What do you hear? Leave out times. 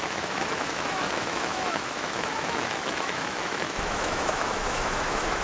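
Heavy rain falling steadily, a dense patter on water and leaves.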